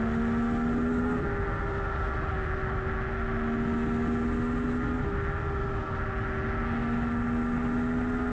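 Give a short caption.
Nanrobot LS7+ electric scooter's hub motors whining over wind noise on the microphone while riding.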